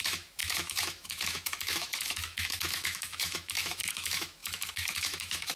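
Computer keyboard typing: a fast, continuous run of keystroke clicks with a brief gap just under half a second in, over a faint low hum.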